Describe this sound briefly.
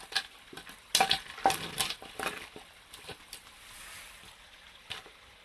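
A dog working a plastic container on paving stones: irregular bouts of scraping, crunching and clattering with sharp clicks, separated by quieter stretches.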